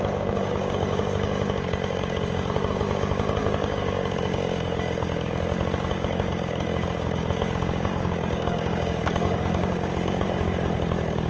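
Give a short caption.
Husqvarna 460 Rancher two-stroke chainsaw on an Alaskan chainsaw mill. It runs steadily at lower speed.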